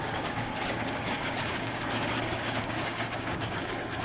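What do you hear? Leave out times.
Soviet tank's engine running close by, a steady rumble under a dense noise, recorded on a camcorder's built-in microphone.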